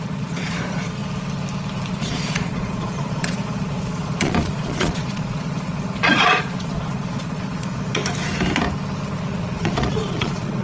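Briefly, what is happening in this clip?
Metal spatula and spoon clicking and scraping against a metal pan as diced chicken and tofu sisig is stir-fried, over a steady low hum.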